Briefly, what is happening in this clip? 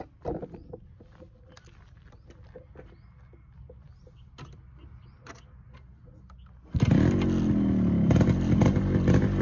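Yamaha RX100's single-cylinder air-cooled two-stroke engine, a 1989 model. After some light clatter and knocks.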